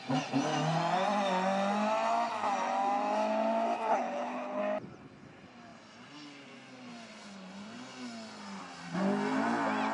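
Rally cars driven flat out on a stage: the first car's engine revs up hard through the gears, its pitch dropping briefly at each gear change, then cuts off suddenly. A quieter, more distant engine follows, and about nine seconds in a second car's engine comes in loud again, revving high.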